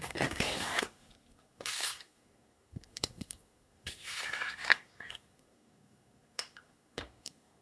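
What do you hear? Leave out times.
Close-up handling sounds from a small zippered makeup pouch.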